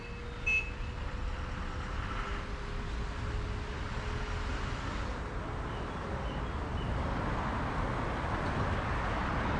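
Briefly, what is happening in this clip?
Steady car and road noise of driving in city traffic: a low rumble with a faint hum.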